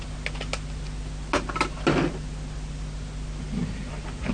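Small clicks and two sharper knocks of hands handling tools on a workbench, over a low steady hum.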